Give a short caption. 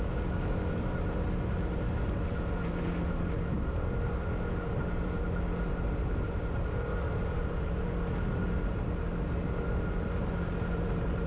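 Yamaha MT15 motorcycle's single-cylinder engine running steadily under way.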